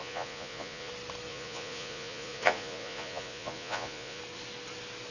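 Scattered light clicks and taps from handling at the workbench, the sharpest about two seconds in, over a steady faint hum with a thin steady whine.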